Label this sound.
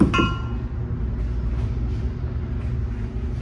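glass cup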